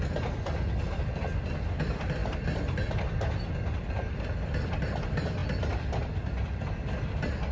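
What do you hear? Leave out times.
Freight train of open-top hopper cars rolling past close by: a steady low rumble of steel wheels on rail with scattered clicks and clanks from the trucks and couplers.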